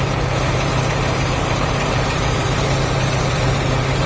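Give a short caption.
Mobile crane's diesel engine running steadily at a constant speed with a low, even hum while it holds a load on its hook.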